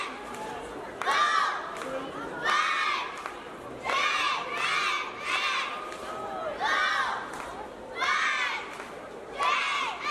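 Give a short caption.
A cheerleading squad shouting a cheer chant in unison.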